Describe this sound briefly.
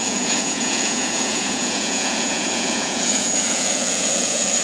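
Gas turbine engines of an offshore race boat starting up.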